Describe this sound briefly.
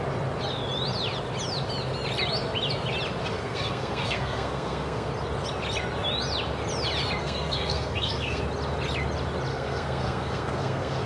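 Oriental magpie-robin singing: a running series of short, varied whistles and sweeping notes, over a steady low hum.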